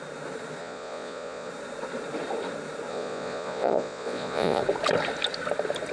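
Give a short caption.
Water sloshing and slapping in and around the flooded fuselage of a sinking Boeing 737, in irregular splashes over a steady hiss.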